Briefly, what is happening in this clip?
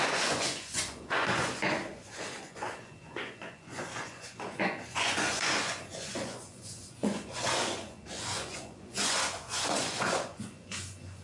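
Sheet of stiff paper being folded and creased by hand into a bag shape: irregular rustles and crackles, with short sharp handling sounds against the table.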